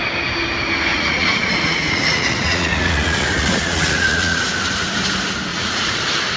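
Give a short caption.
Antonov An-225 Mriya flying low overhead, its six turbofan engines giving a steady rush with a high whine that falls in pitch as it passes and draws away.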